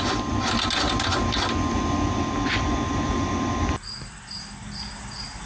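Low room noise with a steady thin tone and a few faint clicks, while the coax connector is handled at the bench. About four seconds in it drops to near quiet, with a faint high chirp repeating about two and a half times a second.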